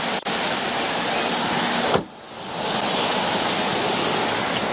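Steady static hiss on the dash-cam audio feed. It cuts out for an instant about half a second in, then drops away again about two seconds in and fades back up.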